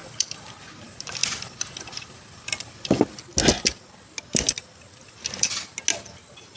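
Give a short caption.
Scattered metallic clicks, clinks and knocks of hand tools on a Bosch alternator as it is tightened up during reassembly.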